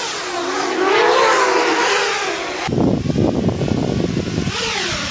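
FPV freestyle drone flying close by, its motors whining with the pitch rising and falling as the throttle changes. A rough, noisy rush joins about two and a half seconds in.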